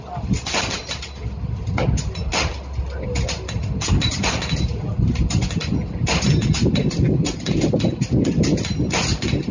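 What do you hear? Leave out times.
Many air rifles firing along a benchrest line in a timed silhouette match.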